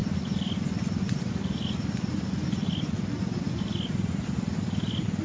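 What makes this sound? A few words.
forest ambience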